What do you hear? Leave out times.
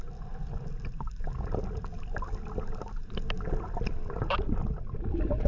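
Water sloshing and gurgling against a boat's side, with scattered knocks.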